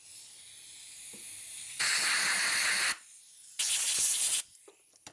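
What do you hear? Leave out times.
Pressurized nozzle hissing in blasts while carburetor parts are cleaned: a short blast.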